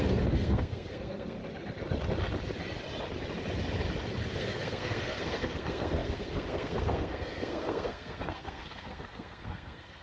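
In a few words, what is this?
train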